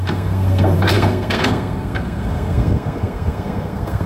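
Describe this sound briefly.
Komatsu PC200-8 hydraulic excavator's six-cylinder diesel engine running at a steady low hum.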